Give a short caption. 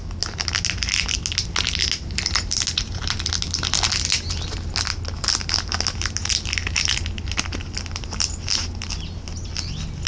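Foil packet of matatabi (silvervine) crinkling and crackling irregularly as a cat bites and licks at it.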